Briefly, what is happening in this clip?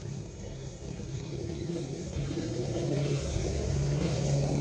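Motor vehicles passing.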